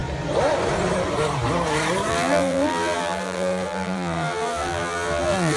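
Ferrari Formula One car's engine revving up and down again and again as it spins its rear tyres on the spot.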